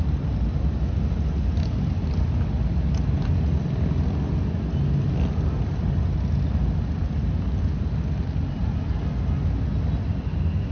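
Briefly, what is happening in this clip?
A group of Harley-Davidson motorcycles riding by, heard as a steady, low, continuous rumble mixed with city traffic.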